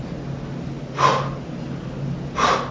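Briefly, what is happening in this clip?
A man breathing out hard with the effort of doing push-ups.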